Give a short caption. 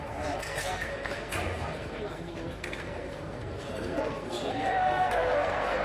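Fencers' footwork on the piste: shoes thudding and squeaking in quick, irregular steps, with scattered light clicks, over the murmur of voices in a large hall.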